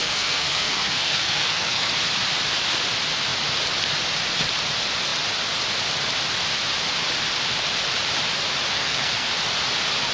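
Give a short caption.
Steady rush of a waterfall and creek running high after days of heavy rain.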